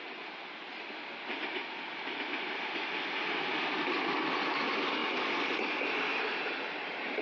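EMD SDD7 diesel locomotive hauling a passenger train, growing steadily louder as it approaches and at its loudest as it passes close by, about four seconds in. The coaches then roll past with sharp wheel clicks near the end.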